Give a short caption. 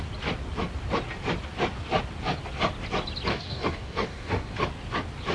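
Steam locomotive working a heavy freight train.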